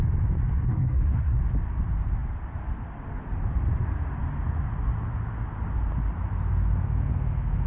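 Steady road traffic from a busy road, heard outdoors with a heavy low rumble under it.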